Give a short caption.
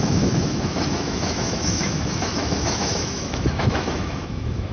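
Sydney Trains double-deck electric trains running through the station, wheels rumbling over the tracks with a high squeal from the wheels for much of the time.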